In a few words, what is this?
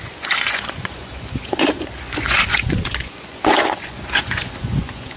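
knocking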